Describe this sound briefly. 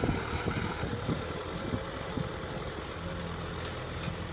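Kubota M6040SU tractor's diesel engine running steadily under load while it pulls a disc plow through dry ground, with irregular knocks and clunks.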